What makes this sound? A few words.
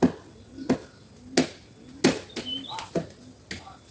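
knocks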